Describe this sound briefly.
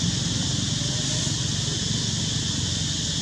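Steady outdoor background noise: a low rumble under a high hiss, getting slowly quieter, with no clear call from the monkeys.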